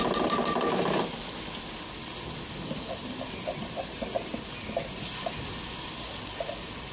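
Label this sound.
frying food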